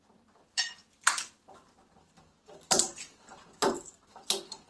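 Blue-and-gold macaw biting and crunching at the wooden branch of its new stand with its beak: about five sharp, separate cracks spread across a few seconds.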